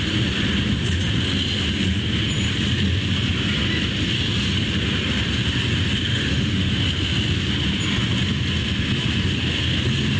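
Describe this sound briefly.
Loaded coal cars of a CSX freight train rolling past: a steady rumble and hiss of steel wheels on the rails, even throughout with no clear clacks or breaks.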